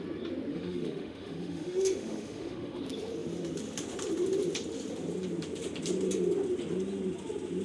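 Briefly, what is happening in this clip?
Many domestic fancy pigeons cooing at once in a loft, a continuous overlapping chorus of low coos.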